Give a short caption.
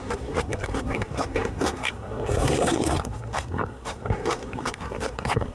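A person eating close to the microphone with chopsticks from a cup: a steady run of chewing and small clicks and scrapes.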